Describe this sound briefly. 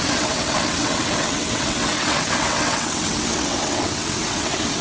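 Kranzle K1322TS electric pressure washer's water jet spraying mud off a truck's wheel well and tyre: a loud, steady hiss of spray, its tone shifting a little as the jet moves over the surfaces.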